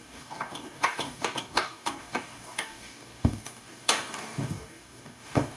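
Irregular clinks and knocks of small metal parts and tools being handled on a workbench, a dozen or so sharp clicks with a few duller knocks in the second half.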